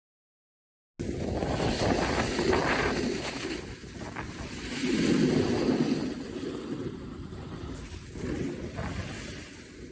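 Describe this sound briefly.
Wind buffeting the microphone and snowboard edges scraping over snow during a fast ride down a slope.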